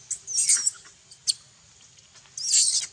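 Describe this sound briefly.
Long-tailed macaques giving short, high-pitched squeals and squeaks in several bouts.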